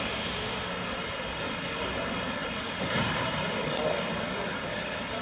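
Steady hum and hiss of an indoor ice rink hall, with a few faint knocks and one sharp click about three and a half seconds in.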